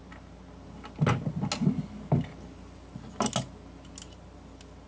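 Sharp metallic clicks and taps of cartridge reloading: a freshly seated 224 Valkyrie round is worked out of the reloading press and closed in calipers to check its overall length. Four clicks come a little over a second in, then a quick pair about three and a half seconds in.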